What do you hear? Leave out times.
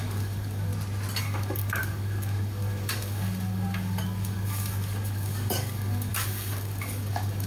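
Metal spatulas clinking and scraping on a teppanyaki griddle in scattered sharp clicks, with a faint sizzle and a steady low hum underneath.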